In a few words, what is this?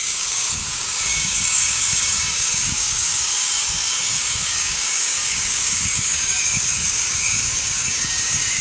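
electric motor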